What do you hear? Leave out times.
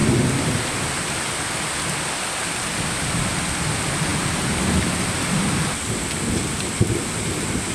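Rain falling on rainforest foliage.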